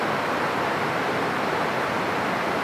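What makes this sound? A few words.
ambient noise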